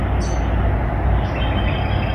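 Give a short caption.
Small birds chirping and twittering.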